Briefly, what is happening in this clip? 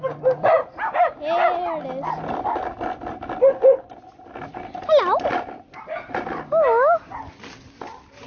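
A dog barking again and again in quick runs of short barks.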